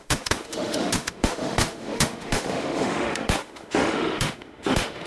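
A rapid volley of shotgun shots from several hunters firing together, about fourteen loud cracks over six seconds, some overlapping, others a fraction of a second apart.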